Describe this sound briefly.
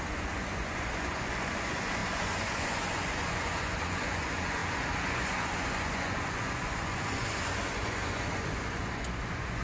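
Steady road noise heard from inside a moving car.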